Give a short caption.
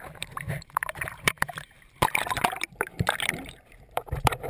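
Sea water sloshing and splashing against a waterproof action camera as it bobs in and out of the surface, alternating with a muffled low underwater rumble each time it goes under.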